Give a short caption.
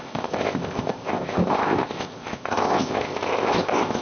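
Fabric rustling with small clicks and knocks from a helmet's plastic shell as a chin curtain is worked into place by hand.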